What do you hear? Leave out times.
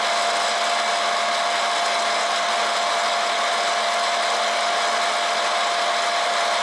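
Mini electric hot-air popcorn machine running, its blower fan giving a steady whir with a constant humming tone. The kernels are still heating and have not begun to pop.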